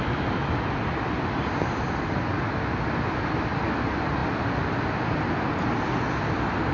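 Steady low rumble of distant city traffic, an even wash with no single vehicle standing out.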